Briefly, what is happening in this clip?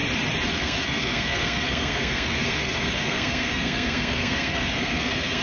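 A/M32A-60 gas turbine ground power cart running.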